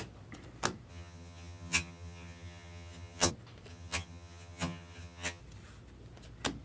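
Stack of chrome baseball cards being flipped through by hand, one card at a time, each card making a sharp snap against the stack, about nine snaps in all at an uneven pace.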